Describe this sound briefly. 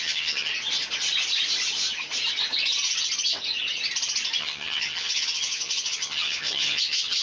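Budgerigars chattering and chirping continuously, a dense unbroken warble of many birds.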